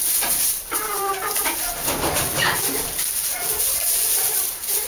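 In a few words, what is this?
chicken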